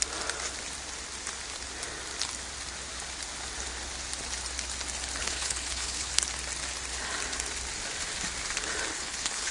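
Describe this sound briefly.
Steady rain falling on rainforest foliage and leaf litter, with many scattered sharp ticks of individual drops.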